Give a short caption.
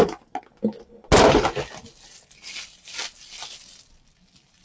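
Cardboard box and plastic packaging being handled while unpacking a model kit: bagged plastic parts sprues crinkling, scraping and knocking against the cardboard, with irregular clicks and taps.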